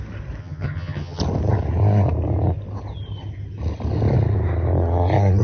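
A dog growling in play, in two long low growls, the second starting a little after the first ends.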